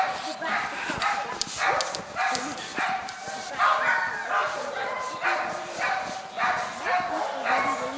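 A chorus of many sled dogs barking, yipping and howling over one another without a break.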